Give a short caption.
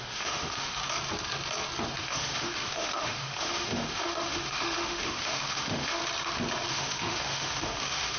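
Omega 8004 horizontal single-auger juicer running at low speed, its auger crushing carrots fed down the chute with a dense run of crackling, crunching snaps.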